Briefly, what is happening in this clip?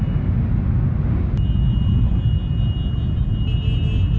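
Motorcycle engines running in a slow-moving pack, a dense low rumble.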